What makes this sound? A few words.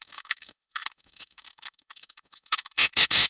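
drill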